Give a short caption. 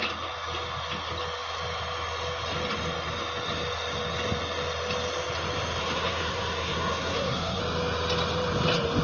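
Kubota M6040 tractor's diesel engine running as it pulls a disc plough through the soil.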